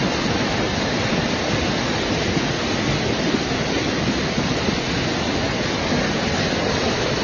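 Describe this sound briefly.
Floodwater torrent rushing through a street, a loud steady rush of water.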